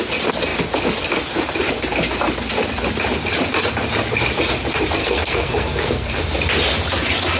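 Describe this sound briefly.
Honey-and-water mead must sloshing and foaming inside a gallon glass carboy as it is shaken to dissolve the honey: a faint, continuous patter of small splashes and crackles.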